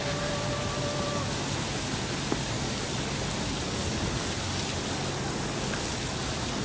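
Steady, even rushing noise with faint voices of a crowd mixed in. A faint held tone sounds in the first second and a half.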